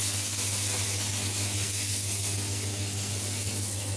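Hot pan of chicken and curry spice paste hissing and sizzling as water is poured in, the hiss loudest at first and slowly dying away as the pan cools.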